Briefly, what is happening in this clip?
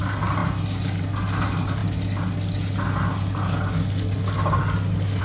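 Drum concrete mixer running: a steady motor hum.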